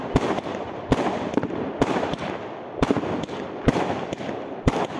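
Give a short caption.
Aerial fireworks going off in quick succession: a steady run of sharp bangs and cracks over continuous crackling, with rising shells bursting overhead.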